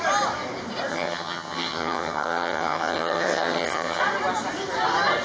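Many overlapping, indistinct voices during a youth soccer match: players calling to each other on the field and sideline chatter, with no single clear talker.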